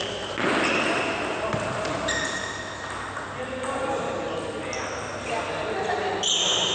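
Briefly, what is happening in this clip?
Table tennis rally in a large, echoing hall: the celluloid ball clicks off paddles and the table, with sneakers squeaking on the court floor.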